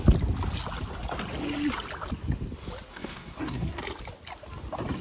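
Small rowboat on the water, with irregular knocks and splashes of the oars and wind buffeting the microphone.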